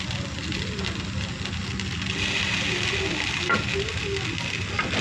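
Fried rice sizzling in a large metal wok while it is stirred, with scattered light scrapes and clicks of a utensil on the pan and one sharp knock about three and a half seconds in.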